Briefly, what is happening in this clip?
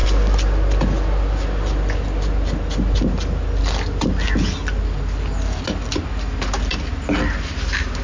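Knife blade knocking and scraping on a wooden chopping block as a tilapia is cut up, in many sharp chops and clicks.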